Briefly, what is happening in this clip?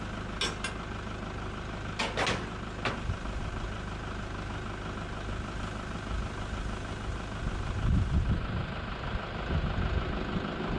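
Wind buffeting the microphone in gusts over a steady low hum.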